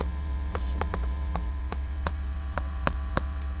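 Chalk writing on a chalkboard: a string of short, irregular taps and clicks as the stick strikes the board. A steady low electrical hum runs underneath.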